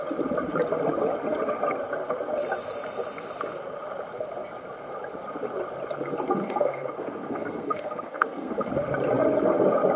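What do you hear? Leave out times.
Scuba breathing heard underwater through a regulator.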